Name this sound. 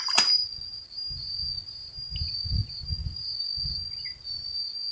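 water splashing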